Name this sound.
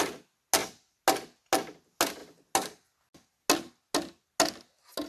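bamboo strikes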